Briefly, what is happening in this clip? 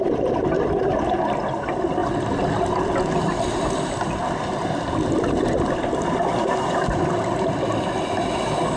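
Underwater sound through a GoPro's housing.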